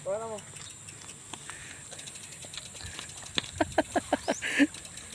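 Mountain bikes being handled by hand: a run of irregular clicks and light knocks, freewheel ticking among them, starting about three and a half seconds in, over a quiet outdoor background. A brief voice-like sound comes shortly after the start.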